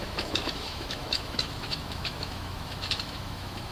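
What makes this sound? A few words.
scooter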